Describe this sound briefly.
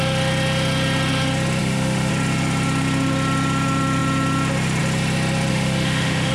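Case 1816C skid steer's engine running steadily at idle: a loud, even hum, with a few higher tones that fade in and out.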